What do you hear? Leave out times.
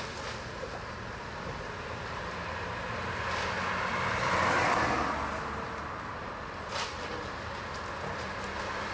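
Hydraulic excavator's diesel engine running as its boom tears into a roof, with four long swells of crashing and rattling debris and several sharp cracks of breaking timber between them.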